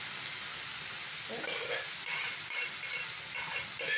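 Freshly added shredded cabbage sizzling in a stainless steel frying pan. From about one and a half seconds in, a stirring utensil scrapes and knocks against the pan, a few strokes a second, over the sizzle.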